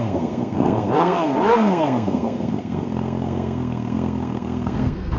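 Motorcycle engine revved up and down several times in quick succession, then running at a steady pitch through the second half.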